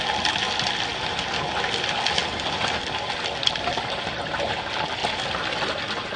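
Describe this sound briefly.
High-pressure hydro-jetting inside a scaled, corroded 4-inch cast iron drain pipe: a steady rush of water from the jetter at 4,000 PSI and 18 gallons a minute, blasting scale off the pipe walls, with a few faint ticks scattered through.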